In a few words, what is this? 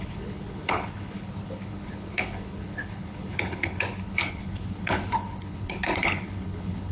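spoon and glass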